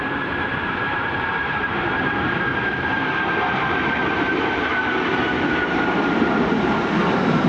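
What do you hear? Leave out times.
Boeing 747 freighter's four jet engines at take-off power as it climbs away: a loud, steady jet noise with a whining tone that slowly falls in pitch.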